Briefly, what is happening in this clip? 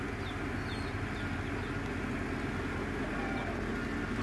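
Diesel engine of a yellow earthmoving machine running steadily.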